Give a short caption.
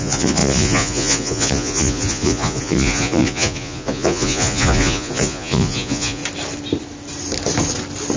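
A Chihuahua puppy and a Lab/Pit mix puppy wrestling on a puppy pad over a tile floor: irregular scuffling, claws scrabbling and the pad crinkling, with a few sharper knocks.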